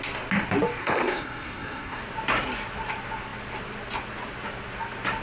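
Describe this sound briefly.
Hand tool clinking and clicking on the motorcycle's front fork as it is tightened.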